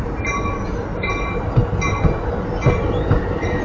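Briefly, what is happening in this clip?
Amtrak bilevel passenger train passing through the station.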